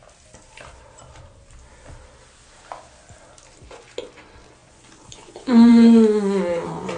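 Small clicks and wet crackles of king crab legs being handled and eaten, close up. About five seconds in comes a long hummed "mmm" of enjoyment that slowly falls in pitch.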